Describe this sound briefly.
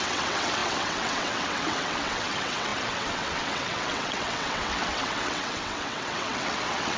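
Steady rushing of flowing river water, an even hiss that holds at the same level throughout.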